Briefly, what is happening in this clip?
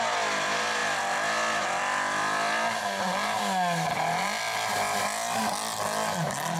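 A Volkswagen Golf Mk1 slalom car's engine is revved hard and let off again in quick repeated surges, its pitch rising and falling as the car weaves through the cones.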